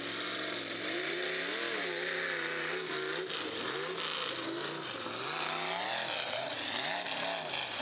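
Lifted mud truck's engine revving, its pitch rising and falling over and over, about once a second, as it powers through a mud pit.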